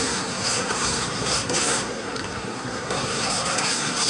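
Metal spoon stirring milk as it heats in a stainless steel pot, scraping and clinking against the pot every so often.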